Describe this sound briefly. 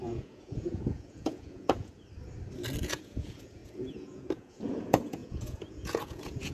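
Small hand trowel scraping and digging into compacted potting soil in a square pot, loosening it, with irregular crunching scrapes and several sharp knocks as the blade strikes soil or the pot's sides.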